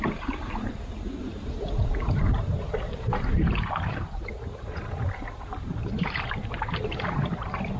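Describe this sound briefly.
Canoe paddling: the paddle dips and pulls through the water with irregular splashes and drips, and water slaps along the hull.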